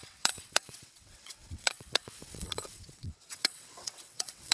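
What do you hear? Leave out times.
A dozen or so sharp, irregular taps of a chisel cutting off the protruding end of a levelling shim under a stone block, some with a brief metallic ring.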